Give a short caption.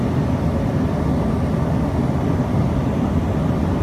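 Inside the cabin of an Embraer ERJ-145 climbing after takeoff: the steady, unbroken noise of its two rear-mounted Rolls-Royce AE 3007 turbofans at climb power, deep and even, with faint steady whining tones above it.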